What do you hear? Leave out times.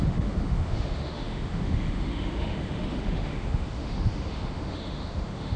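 Garden ambience with several birds singing and chirping in short scattered calls.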